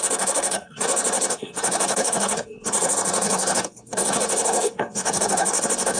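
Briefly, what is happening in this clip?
A wooden tool handle being sanded by hand on a sheet of sandpaper.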